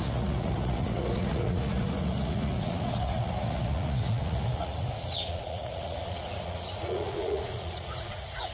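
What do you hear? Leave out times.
Outdoor garden ambience: a low rumble of wind on the microphone under a steady high insect drone.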